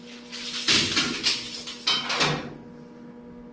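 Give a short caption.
Handling noises from a pine board being positioned across the truck bed frame and clamped.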